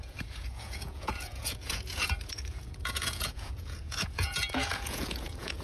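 Hand digging tool scraping and knocking through dump fill around buried glass bottles, with scattered clinks of glass. The sharpest knock comes about four seconds in, followed by a short ring.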